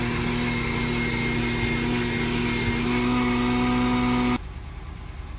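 RoadPro 12-volt wet/dry canister vacuum running, a steady motor whine over a rush of air as its nozzle works over a carpet floor mat. It stops abruptly near the end.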